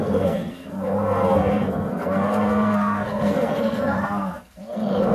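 A herd of wild cattle bellowing, with long pitched calls following one another with only short gaps, and a brief pause about four and a half seconds in before another call.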